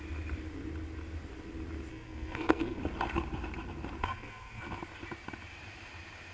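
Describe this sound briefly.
Wind buffeting the action camera's microphone during a tandem paraglider flight: a steady low rumble with scattered knocks and rustles.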